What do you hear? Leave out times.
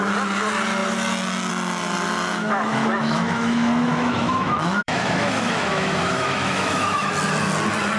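Several banger-racing cars running hard on a tarmac oval, their engines revving up and down, with tyres skidding and squealing as the cars slide and spin.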